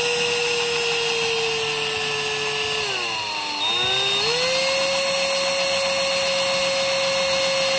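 Electric drill spinning a small bit through the thin plastic floor of a model trailer: a steady motor whine whose pitch sags about two and a half seconds in as the bit bites, then picks back up and holds a little higher.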